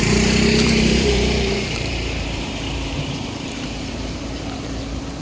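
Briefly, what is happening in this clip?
A motorcycle passing on the street.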